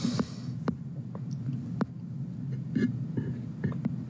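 A steady low hum with a few sharp clicks scattered through it, the clearest about two seconds in, and a short burst of hiss at the very start.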